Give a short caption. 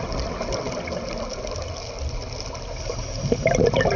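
Scuba regulator breathing heard underwater: two long, loud bursts of exhaled bubbles with a shorter high-pitched hissing inhale between them, and a few faint clicks.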